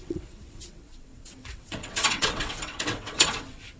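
A metal-framed glass window rattling, a quick run of sharp clicks and clatters through the second half.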